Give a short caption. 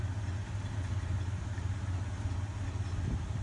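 1965 Pontiac GTO's rebuilt 389 V8, with a Holley 650 double-pumper carburettor, idling steadily.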